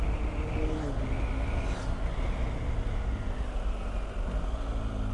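BMW R1250GS boxer-twin engine running under a heavy rumble of wind on the microphone while riding, the bike slowing for a bend.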